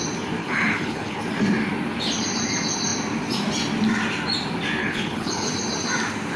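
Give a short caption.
Birds calling now and then.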